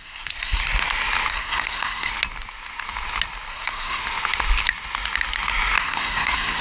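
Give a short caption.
Raindrops striking the camera housing in many irregular sharp ticks, over a steady hiss of rain.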